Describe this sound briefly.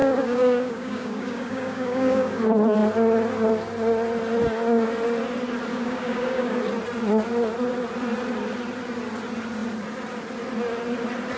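Honey bee colony humming steadily from an open brood box.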